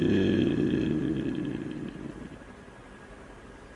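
A deep male voice chanting holds a long note that wavers and fades out about two seconds in, leaving faint hiss.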